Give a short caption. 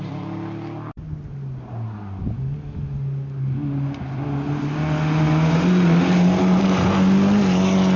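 Rally cars at full throttle passing one after another on a gravel stage, with engine revs climbing and dropping through gear changes and lifts.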